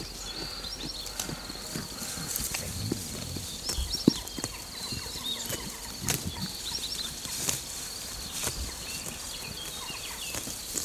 Soundscapes > Nature
Moutons Chateau Matin
2 sheeps and 2 lambs walking and grazing in a little field in the morning, in the village of Chateau, Bourgogne, France. Crickets and many birds. Neighbours making car noises, before their children go to school. Some distant car. At 1/2 of the recording, one of the sheeps gets really close to the microphones. Recorded on may 26th 2025, 2xEM272 microphones in ~1m wide AB stereo.
grass, village, grazing, lamb